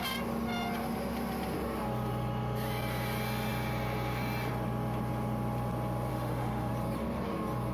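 Hitachi EX120 long-reach excavator's diesel engine and hydraulics running steadily. The low hum shifts in strength a few times as the arm and bucket work the bank.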